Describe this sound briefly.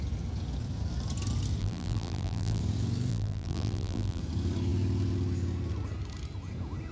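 A stream of Harley-Davidson V-twin motorcycles passing one after another at low speed, their engines making a continuous low rumble.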